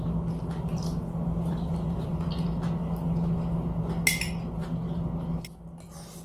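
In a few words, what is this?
cutlery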